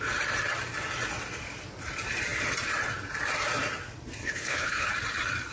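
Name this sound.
car washing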